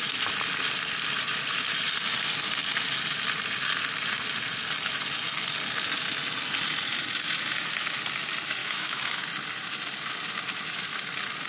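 Ahi tuna steaks searing in hot olive oil in a cast iron skillet: a steady sizzle with many fine crackles.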